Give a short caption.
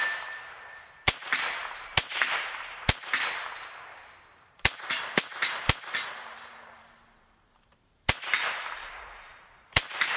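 ATI GSG-16 semi-automatic .22 LR rifle firing a magazine.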